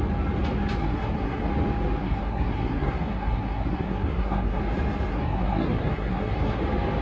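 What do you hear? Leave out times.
Running noise of a JR Central 211 series 5000-subseries electric multiple unit heard inside the passenger car.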